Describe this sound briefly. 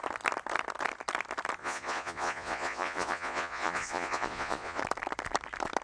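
Audience applauding.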